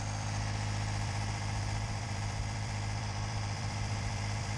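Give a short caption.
12-volt electric inflation pump running steadily as it pumps up an inflatable boat.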